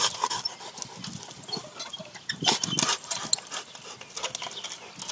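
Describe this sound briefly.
Rottweiler panting hard as it bites and tugs at a plastic swing seat, with the metal swing chains clinking and rattling now and then.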